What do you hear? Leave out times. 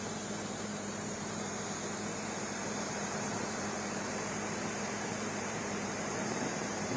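Handheld gas torch running with a steady hissing rush as its flame plays over a marshmallow-and-chocolate s'more, caramelizing and charring it.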